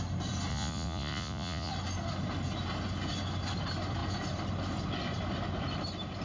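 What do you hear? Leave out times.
Shantui crawler bulldozer's diesel engine running under load, with its steel tracks clanking and squealing. The engine note dips and picks back up several times as the machine works.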